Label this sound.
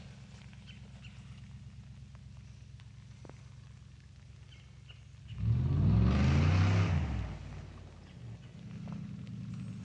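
cow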